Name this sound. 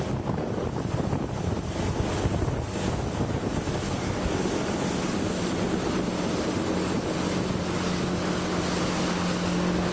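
motorboat engine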